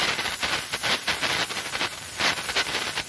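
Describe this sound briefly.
Oxy-acetylene welding torch with a neutral flame hissing on mild-steel pipe, with dense irregular crackling as the filler rod melts into the weld pool and sparks fly.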